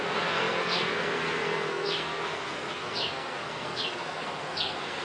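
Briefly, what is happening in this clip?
Outdoor ambience.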